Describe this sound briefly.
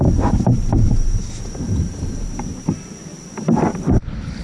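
Knocks, clicks and handling noise from fishing gear on a plastic fishing kayak as a rod is cast and the reel is worked.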